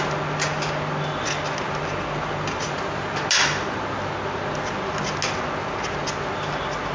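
Small plastic clicks and ticks as wires are handled and orange twist-on wire connectors are screwed onto them, with one sharp, much louder click a little under three and a half seconds in. A steady low hum runs underneath.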